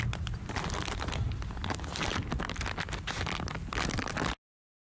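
A silver plastic bag crinkling and rustling right against the microphone, with rapid irregular crackles over low handling rumble. The sound cuts off suddenly near the end.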